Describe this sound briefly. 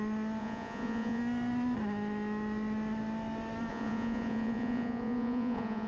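Audi RS5 DTM race car's V8 engine at full throttle, heard inside the cockpit.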